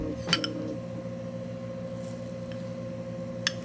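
Metal spoon clinking against a glass bowl twice, once about half a second in and once near the end, over a steady low hum.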